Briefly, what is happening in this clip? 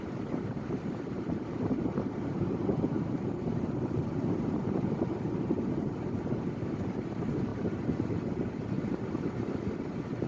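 Steady cabin noise of a car driving at road speed: a continuous low rumble of tyres on asphalt and engine, heard from inside the car.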